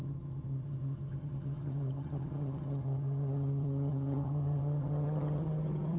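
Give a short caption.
Car engine heard from inside the cabin while lapping a circuit.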